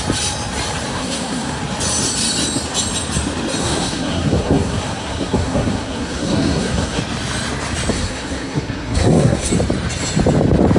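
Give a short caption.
A Union Pacific freight locomotive's air horn sounds as the train approaches a grade crossing.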